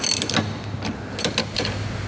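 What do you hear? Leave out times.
Ratchet wrench clicking in short bursts as its handle is swung back and forth to run a bolt down snug on a rear suspension toe link.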